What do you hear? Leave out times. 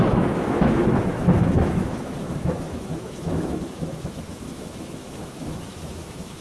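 Thunderstorm: steady rain.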